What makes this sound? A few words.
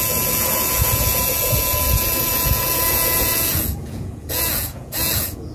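gear motor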